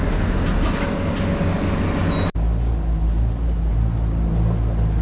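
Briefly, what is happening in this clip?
A four-wheel drive's engine running steadily.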